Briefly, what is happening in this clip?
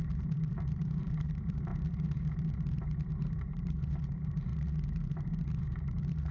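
Steady low rumble of a road bike ride recorded on a camera mounted on the moving bike: wind on the microphone mixed with tyre and road vibration from the asphalt.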